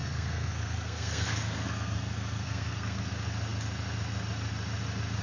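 Backhoe loader's diesel engine running steadily at idle, a low even hum, with a brief hiss about a second in.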